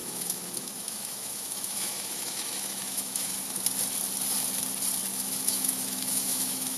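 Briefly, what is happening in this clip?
Ribeye steak sizzling on a grill over oak embers: a steady sizzle with frequent small crackles and pops.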